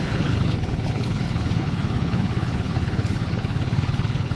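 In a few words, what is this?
rumble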